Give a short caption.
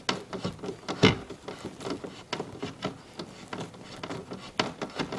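A screw being driven by hand with a screwdriver into the carbon-fibre side skirt's fixing hole.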